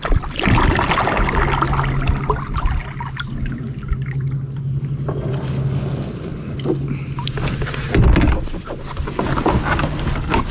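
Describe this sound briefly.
A kayak being paddled in to the bank: water swishing with the strokes and several sharp knocks of the paddle or hull.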